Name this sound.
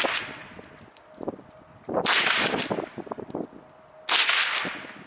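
rifle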